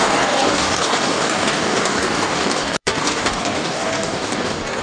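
Crowd applauding and cheering after a point is won in a badminton rally: dense clapping that swells at the start and slowly fades, broken by a split-second dropout about three seconds in.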